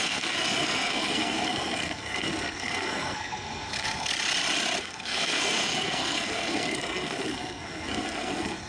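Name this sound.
wood lathe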